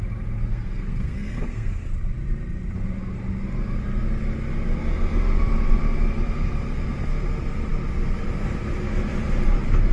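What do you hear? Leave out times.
An ATV engine heard from the rider's seat while riding a snowy trail.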